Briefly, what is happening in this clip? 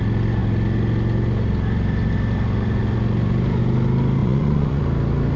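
Honda Shadow Spirit VT750's V-twin engine running under way on a gravel road, with a steady hiss of tyres and wind.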